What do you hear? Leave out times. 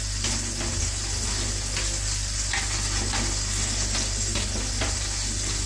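Steady faint sizzling hiss of margarine heating in a pot.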